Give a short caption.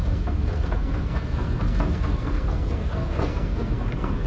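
Toronto subway train running on the rails.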